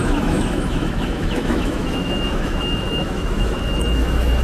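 Backstreet city ambience: a low steady hum of traffic and general bustle, with a few short high chirps early on and a thin, steady high whine that starts about two seconds in.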